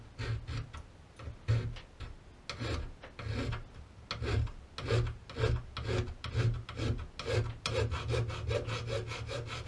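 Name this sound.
metal file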